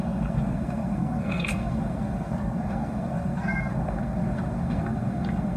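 A cat gives one short meow a little past halfway, over a steady low hum. A faint click comes a moment earlier.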